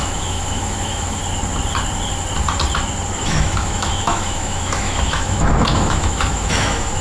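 Computer keyboard keys clicking as a short phrase is typed: scattered single keystrokes with pauses between them. A louder, duller thump comes about five and a half seconds in. A faint steady high-pitched whine runs underneath.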